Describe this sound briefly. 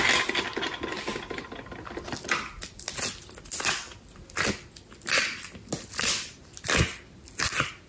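Soft slime being pushed out of a plastic heart-shaped mold and squeezed by hand.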